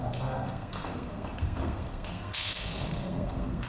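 Low murmur of worshippers' voices with scattered light taps and knocks, and one sharp, louder clatter about two and a half seconds in that dies away quickly.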